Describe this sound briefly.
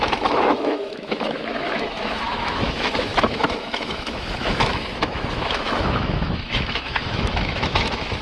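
Santa Cruz Heckler electric mountain bike riding fast down a dirt forest trail: tyres crunching over dirt and twigs, with a constant clatter of small knocks and rattles from the bike over the rough ground, and wind rumbling on the microphone.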